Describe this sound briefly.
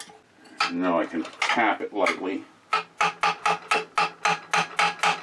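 A mallet repeatedly tapping a metal punch against a seized part of a vintage sewing machine to drive it loose.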